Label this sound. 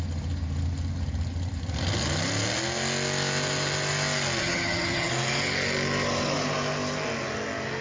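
car engine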